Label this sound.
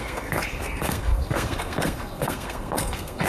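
footsteps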